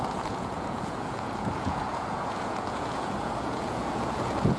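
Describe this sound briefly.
Twin-engine widebody jet airliner landing in heavy rain: a steady rushing of jet engine noise mixed with rain and wind.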